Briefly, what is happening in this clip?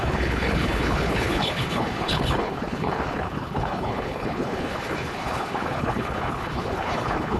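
Motor scooter riding along a busy road: a steady mix of engine and road noise, with wind on the microphone.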